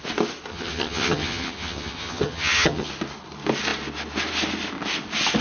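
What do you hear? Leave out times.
Cardboard shipping carton being handled: the flaps rustle and the white product box scrapes and slides out against the corrugated walls, with clicks and several dull thumps along the way.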